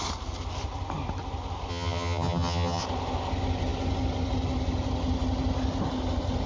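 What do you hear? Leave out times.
Ram Power Wagon's engine idling steadily.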